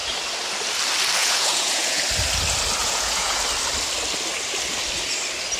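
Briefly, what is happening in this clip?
Shallow stream rushing steadily over stones.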